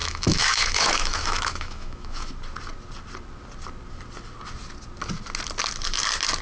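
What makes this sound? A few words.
card pack wrapper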